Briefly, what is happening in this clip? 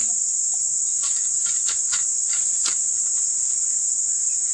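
A hooked fish splashing at the water's surface several times as it is pulled in and landed by hand. Under it runs a loud, steady, high-pitched drone of insects.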